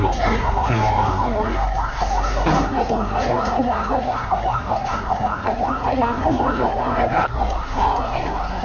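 Ambulance siren in a fast yelp, its pitch rising and falling about three to four times a second without a break. A single sharp knock comes about two seconds in.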